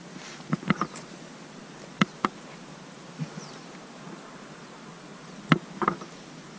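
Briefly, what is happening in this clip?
Short, scattered clicks and scuffs of rappelling gear and boots against a rock face as a descent on rope begins, about eight in all.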